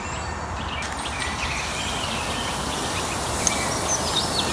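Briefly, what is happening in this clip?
Outdoor ambience.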